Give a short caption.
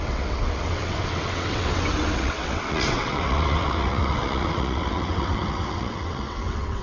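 Diesel intercity coach buses pulling away and driving past: engine rumble swells.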